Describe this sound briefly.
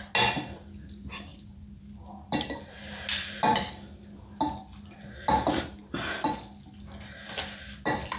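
Metal fork and spoon clinking and scraping against a ceramic plate while food is cut and gathered.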